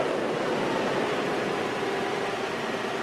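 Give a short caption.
Toyota 4Runner engine started with the hood open.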